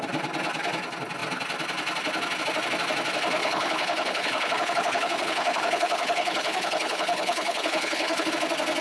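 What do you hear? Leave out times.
Light taps and clicks of marking out with a square.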